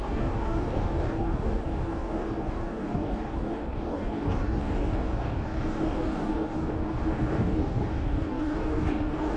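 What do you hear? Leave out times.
Wind rushing over the microphone and tyres rumbling on asphalt while riding an electric mountain bike.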